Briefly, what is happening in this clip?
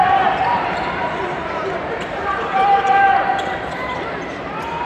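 Basketball game in a large gym: steady crowd chatter, a ball being dribbled on the hardwood court, and many short high sneaker squeaks.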